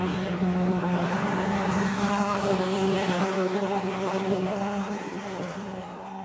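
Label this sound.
race car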